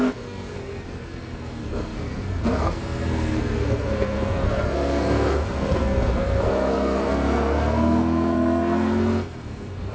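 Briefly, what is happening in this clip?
Shelby Cobra's Ford V8 heard onboard under hard acceleration, its pitch climbing steadily through each gear. There are short breaks where the pitch drops back at the shifts, and quieter stretches where the driver lifts off, before it pulls again.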